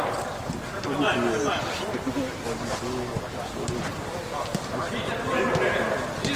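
Players' voices calling on the pitch, with a few sharp thuds of a football being kicked; the loudest thud comes about six seconds in.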